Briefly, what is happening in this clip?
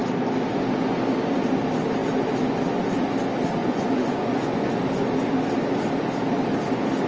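Steady low room hum, with faint, rapid scratching of an oil-paint brush working on a linen panel.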